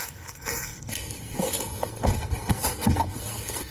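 Footsteps on the ground, a few scattered steps with two louder thuds a little past the middle.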